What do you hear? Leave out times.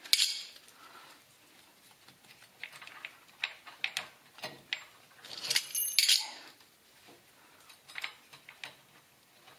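Small metal parts clinking and clicking as a wheel is fitted onto a generator frame's axle with a washer and pin.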